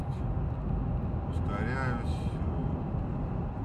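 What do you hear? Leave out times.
Cabin noise of a Toyota Land Cruiser Prado 150 with the 2.8 four-cylinder turbodiesel at highway speed, around 110–135 km/h: a steady low drone of engine, tyres and wind, heard from inside the car.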